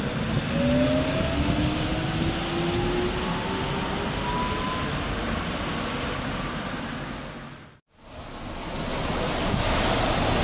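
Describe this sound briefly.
Volvo 7900 Hybrid bus pulling away.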